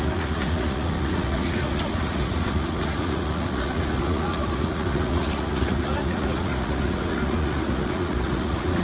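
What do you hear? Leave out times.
Concrete pump truck's diesel engine running steadily under load as concrete is pumped through the placement hose, a loud continuous low drone, with a few scattered knocks.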